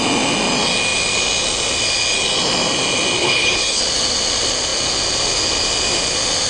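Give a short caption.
Electric polisher with a foam pad running on a painted steel truck hood, buffing compound into the original paint.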